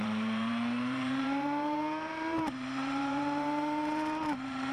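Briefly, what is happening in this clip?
Suzuki RG500 square-four two-stroke engine heard onboard, accelerating hard and shifting up through several gears, the revs climbing in each gear and dropping at each shift.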